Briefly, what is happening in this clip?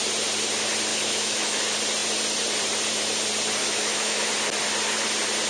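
Zenith STOL CH750 light aircraft in level flight: its piston engine and propeller drone steadily, over a constant rush of air across the microphone.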